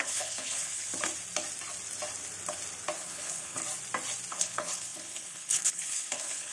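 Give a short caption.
Onion, bell pepper and green chilli pieces frying in oil in a nonstick pan with a soft, steady sizzle, while a wooden spatula stirs them, scraping and tapping the pan in many short strokes.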